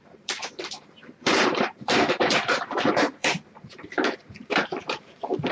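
Bag of dry cat kibble being handled for pouring: irregular rustling and rattling in short bursts, busiest from about one to three seconds in.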